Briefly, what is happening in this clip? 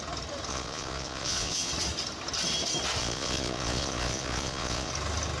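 Tractor diesel engines running at idle.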